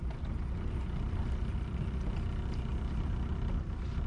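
Outboard motor of a small fishing boat running steadily: a continuous low hum under an even wash of noise.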